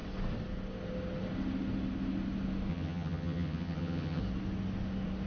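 Hidromek 220 LC excavator's diesel engine running steadily with the hydraulics working, heard from inside the cab, as the bucket digs into and lifts a load of soil.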